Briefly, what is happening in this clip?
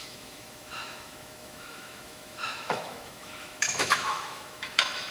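A man breathing hard between sets, a few separate breaths.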